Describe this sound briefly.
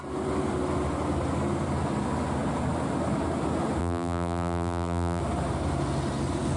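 Heavy truck diesel engine running as traffic passes on a wet road, over a hiss of tyres on water.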